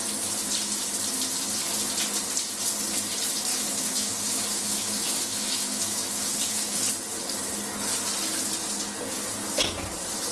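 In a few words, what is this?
shower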